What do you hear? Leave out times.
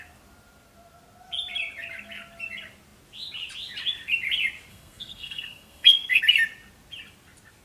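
Two caged red-whiskered bulbuls counter-singing.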